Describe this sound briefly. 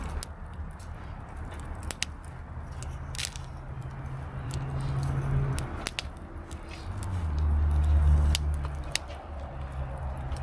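Firewood burning in a hot-running metal fire pit, crackling with scattered sharp pops as the logs burst.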